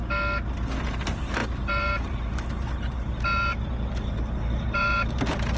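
Truck's low-air-pressure warning buzzer beeping about every one and a half seconds over the steady hum of the idling engine: the air-brake system pressure is still below 55. A single sharp click comes about one and a half seconds in.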